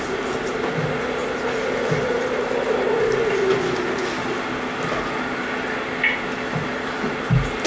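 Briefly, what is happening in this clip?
A steady low hum.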